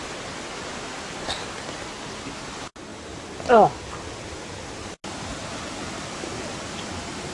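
Steady rushing of a rocky jungle river, a constant even hiss. It is broken twice by split-second drop-outs.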